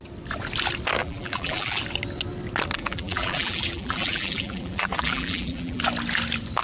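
Water splashing and sloshing in irregular bursts, with scattered sharp clicks.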